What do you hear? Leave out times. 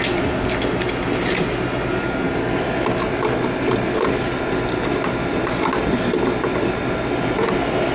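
Scattered small clicks and taps of RAM modules being handled and pressed into the slots of a Mac Pro memory riser card, the slot latches snapping shut as they seat.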